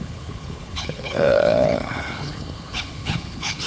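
A single short animal call, a little under a second long, about a second in, pitched and slightly buzzing. Faint outdoor background noise throughout.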